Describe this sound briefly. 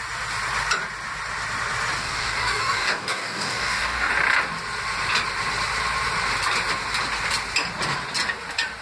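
Komatsu crawler bulldozer's diesel engine running steadily under load as it drives up onto a lowboy trailer, with irregular clanks and knocks from its steel tracks on the steel ramp and deck.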